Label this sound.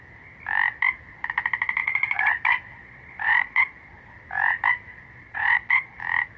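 frog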